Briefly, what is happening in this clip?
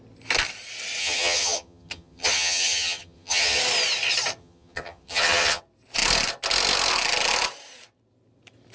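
Cordless drill spinning a thread chaser over threaded studs on a car frame to clean the threads. It runs in a series of short bursts, the motor speeding up and slowing within each one.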